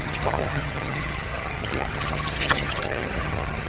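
A wooden paddle dipping and pulling through calm river water as a man paddles a narrow wooden boat, with water lapping and a few brief splashes, the sharpest about two-thirds of the way in.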